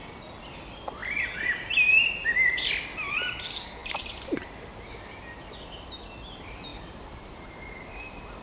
Beckerbruch Park, Georgenallee, Dessau-Roßlau, Germany - Birds chirping
Birds chirping on a lazy spring afternoon, at this natural getaway from the small city of Dessau. Recorded on Roland R-05.